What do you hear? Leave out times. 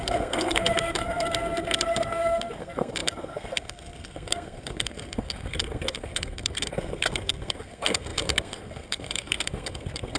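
Mountain bike descending a rough dirt and rock trail: a continual clatter and rattle of the bike and tyres over the bumpy ground.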